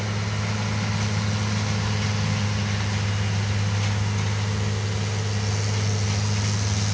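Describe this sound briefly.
Farmall 1066 tractor's diesel engine running at a steady speed while driving a rotary mower through grass, giving an even low drone.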